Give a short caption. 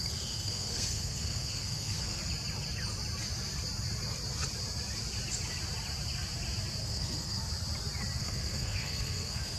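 Steady high-pitched drone of an insect chorus, with short falling bird chirps now and then, over a low steady rumble.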